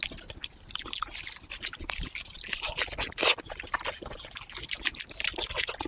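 Close-miked wet, sticky clicks and squelches of plastic-gloved hands tearing apart sauce-glazed roast meat, with one louder snap about three seconds in; biting and chewing on a torn piece near the end.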